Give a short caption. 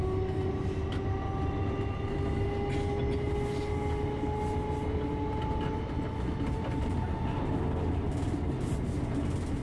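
Interior of a Class 321 electric multiple unit on the move, with a steady running rumble.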